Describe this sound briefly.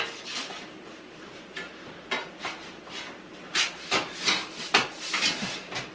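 Steel backsplash and side wind-guard panels of a two-burner gas camp stove being fitted onto its frame.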